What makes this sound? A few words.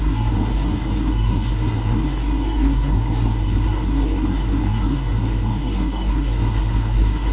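hum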